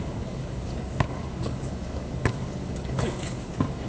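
Basketball dribbled on a concrete court: single bounces about a second apart.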